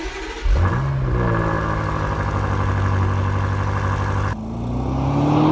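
BMW F90 M5 Competition's twin-turbo V8 cold-starting on its stock exhaust: brief cranking, then it catches about half a second in with a quick flare and settles into a steady, even idle. Near the end the car is heard accelerating toward the listener, its engine note rising.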